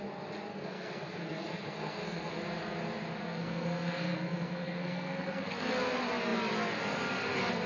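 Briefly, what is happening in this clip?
A pack of four-cylinder mini stock race cars running at racing speed on a dirt oval, several engines droning together.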